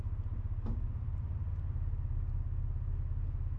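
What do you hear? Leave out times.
A vehicle engine running steadily with a low rumble.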